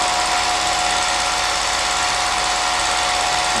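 Home movie projector running with a steady mechanical whir and a constant tone through it. It is running with its film loop lost, which the operator fears could make the film break.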